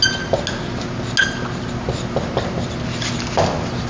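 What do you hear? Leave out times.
Dry-erase marker writing on a whiteboard: faint scattered strokes and taps, with two short high squeaks of the marker tip.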